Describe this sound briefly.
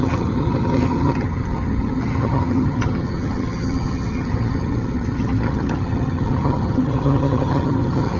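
Diesel engine of a JCB 3DX backhoe loader running steadily while it works.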